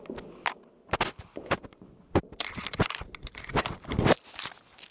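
Camera handling noise: irregular sharp knocks and crackling rustle as the camera is moved about and something rubs against its microphone.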